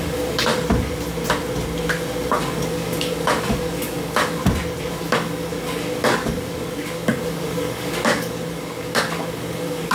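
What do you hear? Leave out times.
Metal spoon clinking and scraping against a stainless-steel skillet as gravy is spooned over simmering steaks.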